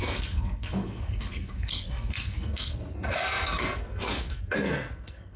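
Eating at a table: spoons and chopsticks clicking against bowls, with a few louder slurping or mouth sounds about three and four and a half seconds in.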